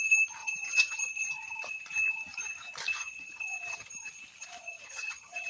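Two calves moving off along a grassy path through undergrowth, their steps heard as faint scattered thuds and rustles. A steady high-pitched ringing runs underneath.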